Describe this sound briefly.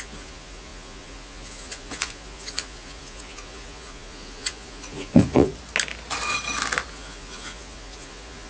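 Hands handling a spider plant's roots and gritty potting mix in a shallow pot set in a plastic tray: scattered light clicks and knocks.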